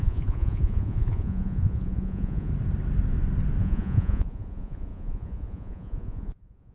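Wind rumbling on the microphone over open water, with light water noise. It drops suddenly about four and a half seconds in and falls again near the end, then slowly builds back.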